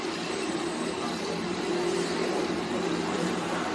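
Cross-flow blower of a tower fan heater running steadily, an even whoosh with a low hum under it.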